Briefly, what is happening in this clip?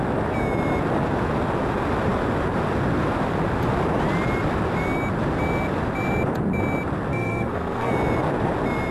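Paraglider variometer beeping in several runs of short, high beeps, some opening with a rising chirp, the tone a vario gives in lift. Under it, a loud steady rush of wind over the microphone from the flight.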